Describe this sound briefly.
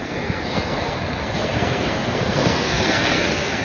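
Small waves breaking and washing up a sandy beach.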